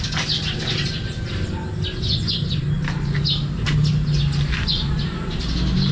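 Small birds chirping in short, quick repeated notes, over a low steady hum.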